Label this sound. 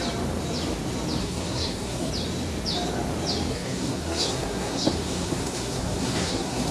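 bird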